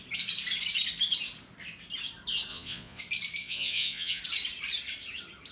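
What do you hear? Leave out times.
Lovebirds chattering.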